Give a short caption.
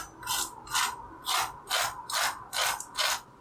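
Crispy oven-baked chicken wing skin crunching.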